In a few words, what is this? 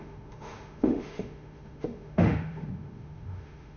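knocks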